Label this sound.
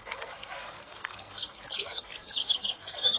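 songbird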